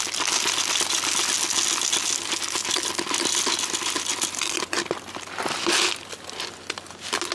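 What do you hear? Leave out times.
Sunflower seeds being poured from a plastic bottle into a plastic tube bird feeder.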